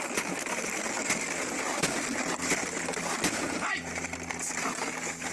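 Empty plastic bottles crackling, crunching and clattering as a puppy scrambles through them tugging on a rag, with frequent sharp cracks. A steady low hum runs underneath.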